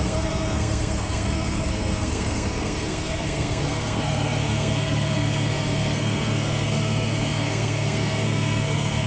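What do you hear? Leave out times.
Atlas Copco 75 kW permanent-magnet, inverter-driven rotary screw air compressor running loaded. It makes a steady loud hum with several constant tones over a high hiss.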